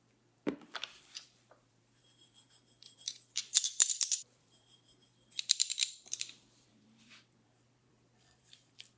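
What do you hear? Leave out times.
Instant dry yeast being measured out of its paper packet and added to a ceramic bowl of liquid.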